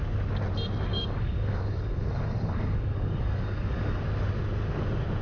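Motorcycle running steadily on the move, a low engine drone with road noise. A short, high double beep sounds about half a second in.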